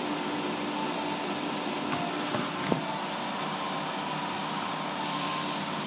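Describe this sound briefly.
Automatic car wash heard from inside the car: water jets spraying against the windows and body over the steady hum of the wash machinery.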